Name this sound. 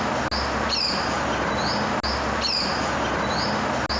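bird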